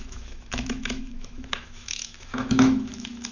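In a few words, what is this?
bubble wrap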